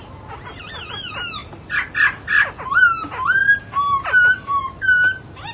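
Caged songbird singing: a few soft chirps, then from about two seconds in a run of loud, clear whistled notes that glide up and down.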